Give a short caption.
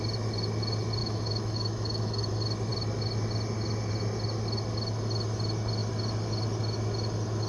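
Night insect chorus: crickets chirping in a steady, even rhythm of high chirps.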